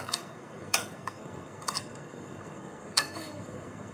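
A metal spoon clinking against dishes about six times at uneven intervals while cream is scraped out into a bowl of mayonnaise.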